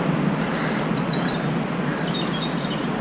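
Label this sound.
outdoor ambience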